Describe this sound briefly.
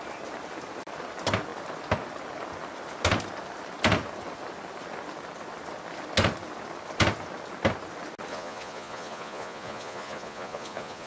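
Heavy rain falling steadily.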